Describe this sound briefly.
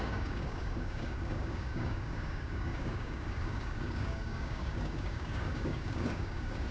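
Electric commuter train running at speed, heard from inside the front car: a steady low rumble with occasional clatter from the wheels on the rails.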